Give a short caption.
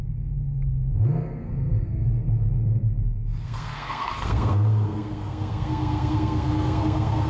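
Dodge Challenger SRT Hellcat's supercharged HEMI V8 idling.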